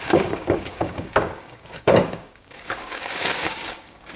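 Packaging crinkling and rustling as the dashcam is handled out of its box: irregular crackles and light knocks, the loudest about one and a half seconds in, then softer rustling.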